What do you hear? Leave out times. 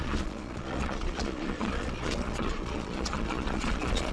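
Mountain bike descending a steep, rough trail: tyres clattering over roots and rock, the bike rattling and knocking with each irregular impact.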